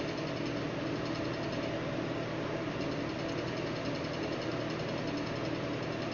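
Steady mechanical hum of a small motor running without change.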